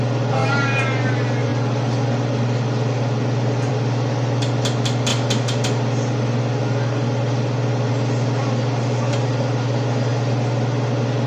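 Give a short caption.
Steady low mechanical hum.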